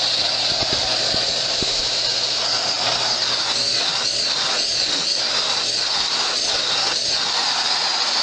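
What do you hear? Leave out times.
Vacuum cleaner running steadily with its nozzle held against a cat's fur.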